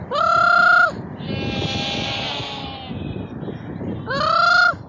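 A man's imitation goat call, a high wavering bleat held for about a second, given twice: near the start and again about four seconds in. In between, a fainter answering bleat comes from the goat herd.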